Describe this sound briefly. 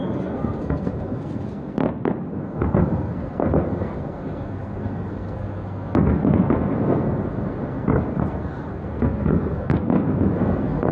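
Aerial fireworks shells bursting in irregular succession: about twenty sharp booms, each trailing off in an echoing rumble.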